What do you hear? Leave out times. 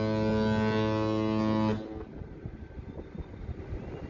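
A cruise ship's horn sounding two long, steady blasts, a deep chord with many overtones.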